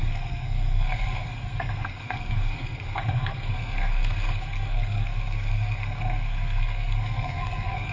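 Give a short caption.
Creek water rushing and splashing around a camera mounted low on the side of a Jeep Scrambler as it crawls through the creek, over a steady low rumble from the Jeep.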